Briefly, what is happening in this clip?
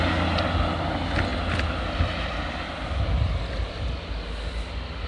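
A car passing the bicycle.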